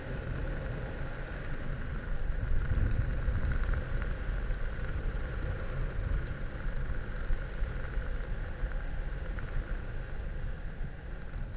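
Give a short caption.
Wind rushing over the camera's microphone as a parachutist descends under an open canopy: a steady, low buffeting rumble.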